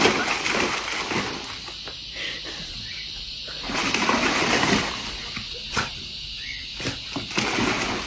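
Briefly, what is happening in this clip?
A Staffordshire bull terrier splashing and thrashing in a foam-filled plastic paddling pool, the water and suds sloshing in irregular bursts.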